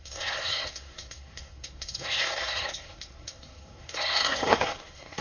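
Spinning reel on an ice-fishing rod being cranked in four short spurts, its gears clicking and rasping, as a hooked fish is reeled up through the ice hole.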